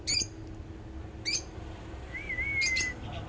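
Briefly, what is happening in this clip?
Small caged parrots, lovebirds among them, chirping: many short, sharp, high chirps.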